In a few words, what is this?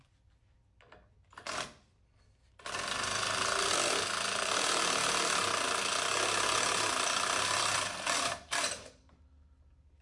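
impact wrench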